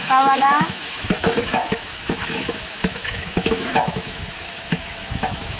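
Long metal ladle stirring a large aluminium cooking pot of steaming liquid, scraping and knocking irregularly against the pot, over a steady hiss. A short rising squeal sounds about half a second in.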